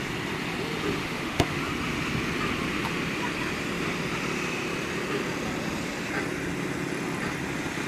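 Steady outdoor background noise with two sharp thumps, one about one and a half seconds in and one near the end; the later one is a football being struck by a boot.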